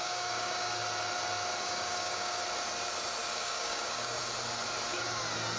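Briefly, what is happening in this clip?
Angle grinder with a thin cutting disc grinding down a small gear that spins in a cordless drill's chuck, used as a makeshift lathe. Both motors run with a steady grinding noise.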